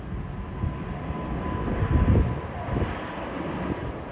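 Airbus A380's four jet engines at takeoff power as the aircraft rotates and lifts off: a steady loud rush with a thin whine held at one pitch. Wind buffets the microphone with low thumps about two seconds in.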